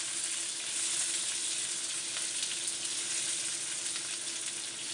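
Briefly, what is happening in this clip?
Garlic sizzling in hot oil in a wok.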